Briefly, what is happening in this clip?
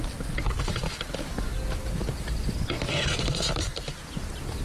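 Footsteps walking along a dirt footpath through grass, with a steady low rumble underneath.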